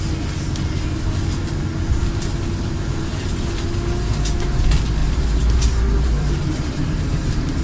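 Scania city bus's engine and drivetrain running while the bus drives, heard from inside the cabin: a steady low rumble with a whine whose pitch drops about six and a half seconds in, and a few light rattles around the middle.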